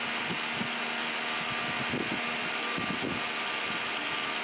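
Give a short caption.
Steady mechanical drone of machinery running inside a sailing yacht's cabin, with several fixed tones and a few sharp knocks.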